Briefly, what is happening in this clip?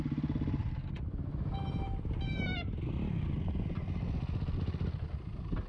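Dirt bike engine running under load on single-track trail.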